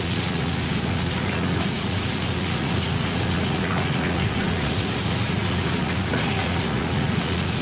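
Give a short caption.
Battered chicken deep-frying in a wok of hot oil: a steady hiss of sizzling oil over a steady low hum.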